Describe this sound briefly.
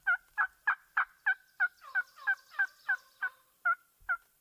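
Turkey yelping.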